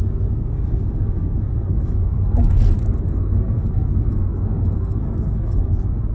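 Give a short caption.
Steady low road and engine rumble heard inside a Kia Seltos cabin while driving.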